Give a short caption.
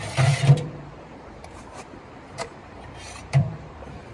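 A portable sheet-metal wood stove being handled at its open firebox.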